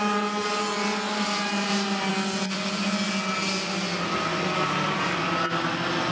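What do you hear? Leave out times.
Several Yamaha two-stroke cadet kart engines racing together, their overlapping whines rising and falling as the karts brake into and accelerate out of the corners.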